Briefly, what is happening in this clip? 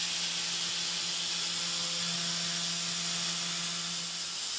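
CNC micro milling machine cutting metal with a small end mill: a steady machining hum over a constant hiss from the coolant nozzle.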